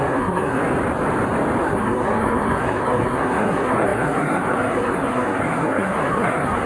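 Audience applauding: a steady, even clatter of many hands clapping.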